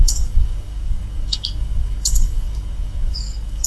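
A few scattered sharp clicks from a computer keyboard and mouse while code is typed and autocomplete items are picked, over a low steady hum.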